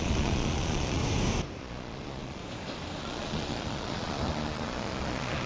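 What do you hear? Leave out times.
Ocean surf washing on a beach, with wind buffeting the microphone.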